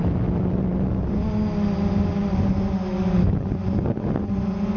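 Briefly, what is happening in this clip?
Blade 350 QX3 quadcopter's four brushless electric motors and propellers, heard close up from the onboard camera, buzzing steadily with a hiss of wind noise on the microphone.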